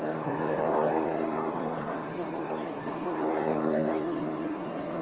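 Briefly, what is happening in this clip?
Light helicopter flying overhead: a steady drone of rotor and engine with a thin high whine.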